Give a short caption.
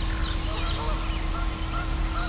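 Outdoor chorus of calling animals: many short, rising chirps repeating quickly.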